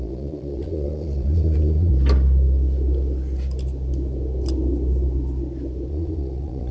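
Steady low rumble of an airplane flying high overhead, with a few faint clicks about two and a half, three and a half and four and a half seconds in.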